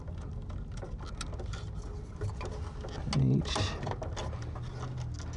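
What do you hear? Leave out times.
Scattered small clicks and rustles of wire spade terminals and a plastic furnace control board being handled as wires are pulled off one at a time, over a low steady hum.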